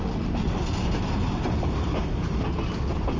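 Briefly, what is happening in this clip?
Freight cars rolling past close by: a steady rumble of steel wheels on rail, with clickety-clack and sharp clicks now and then as the wheels cross the rail joints.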